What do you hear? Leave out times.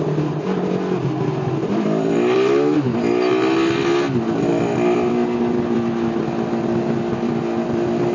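Motorcycle engine running while riding, with wind and road noise.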